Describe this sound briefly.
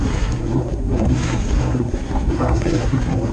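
Wind noise on the microphone over water slapping and splashing against the hull of a pedal-driven fishing kayak moving through light chop, with irregular small knocks and splashes.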